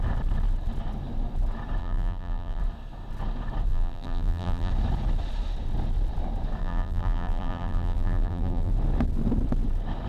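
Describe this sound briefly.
Strong wind buffeting a camera microphone mounted on a windsurfing rig, a loud, steady rumble that rises and falls with the gusts, over water rushing and splashing beneath a windsurf board sailing across choppy sea.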